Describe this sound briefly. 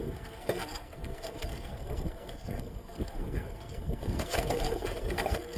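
Irregular knocking and rattling over a low rumble from a high-altitude balloon payload and its GoPro camera housing, tumbling in near free fall with the parachute unable to open in the thin air.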